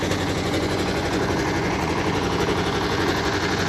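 Small wooden fishing boat's engine running steadily under way, with a rapid, even chugging beat.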